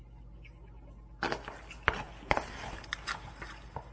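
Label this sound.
spoon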